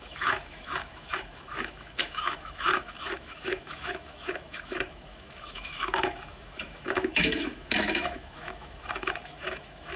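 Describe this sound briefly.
Frozen ice being bitten and chewed close to the microphone: a run of short crunches.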